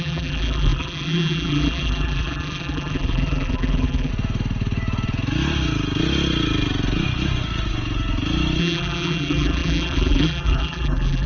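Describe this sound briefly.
Honda CRF four-stroke dirt bike engine running under way off-road.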